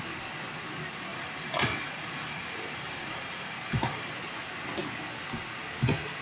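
Scattered single clicks of a computer mouse and keyboard, about one every second, the loudest about one and a half seconds in, with a few closer pairs near the end.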